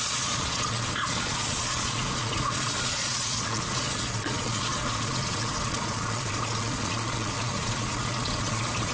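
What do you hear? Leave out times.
Chicken curry cooking in a pot on a gas stove, stirred with a wooden spatula: a low steady sizzle.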